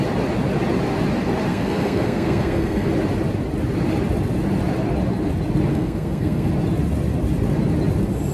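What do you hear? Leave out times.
MBTA Red Line subway car in motion, heard from inside: a steady rumble of wheels on rail.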